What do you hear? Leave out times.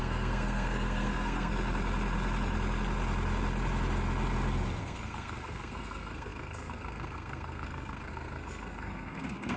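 Tank truck engine running at idle.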